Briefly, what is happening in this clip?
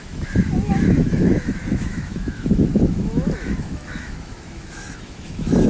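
Crows cawing repeatedly, a string of short harsh calls.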